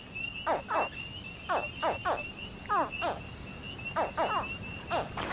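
American alligator hatchlings calling from the nest: short chirping cries that drop steeply in pitch, about a dozen, often in quick pairs. These are the hatchling calls that summon the mother to dig them out of the nest.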